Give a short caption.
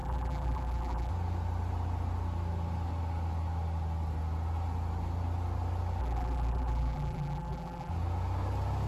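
Single-engine Cessna's piston engine and propeller droning steadily as heard inside the cockpit, on approach toward the runway.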